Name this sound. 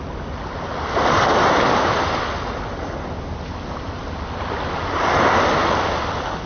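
sea waves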